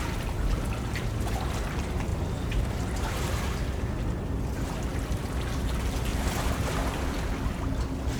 Cianjhen, Kaohsiung - water next to the pier